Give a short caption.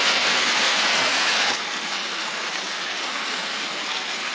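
Rushing water of a creek and small cascading waterfall, a steady hiss.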